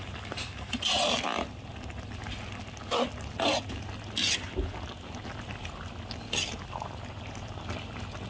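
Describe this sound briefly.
Jackfruit cooking in coconut milk in a metal wok, with a steady soft sizzle.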